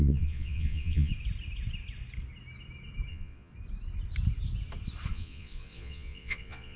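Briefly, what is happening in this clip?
Gusty wind rumbling on the microphone, with small birds chirping in quick repeated phrases throughout.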